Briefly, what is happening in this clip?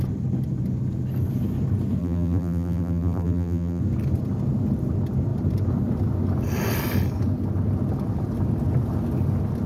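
Car driving on a gravel road, heard from inside the cabin: a steady low rumble of tyres on gravel and the engine.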